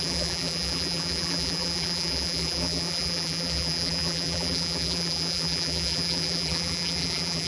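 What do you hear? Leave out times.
Johnford DMC-1500H vertical machining center's spindle running.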